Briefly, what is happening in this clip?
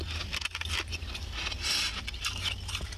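Ice being chewed close to the microphone, a dense run of crisp, irregular crunches and crackles, with the scrape of ice in a plastic tub as more is picked out. A steady low rumble runs underneath.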